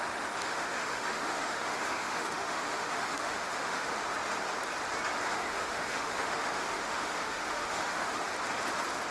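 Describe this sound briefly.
Steady rain falling on a garage roof: an even, unbroken patter of many drops.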